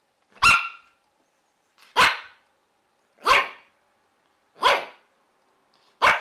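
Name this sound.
dog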